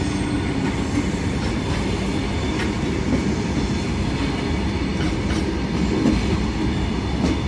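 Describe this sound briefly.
A freight train's wagons rolling steadily past.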